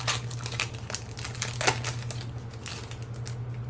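Crinkling and tearing of a Magic: The Gathering booster pack's foil wrapper as it is opened: a run of crackles that thins out near the end. A steady low hum runs underneath.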